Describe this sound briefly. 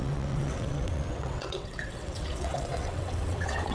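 A plastic soft-drink bottle opened with a short hiss of escaping gas, a few light clicks of bottles against glass mugs.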